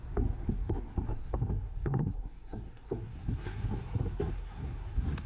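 Irregular knocks and taps on a plastic fishing kayak's hull as gear is handled, over a low rumble of water and wind.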